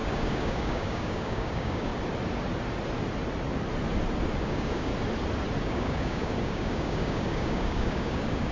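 Wind blowing steadily: a dense rushing noise with a deep rumble underneath and small swells in strength.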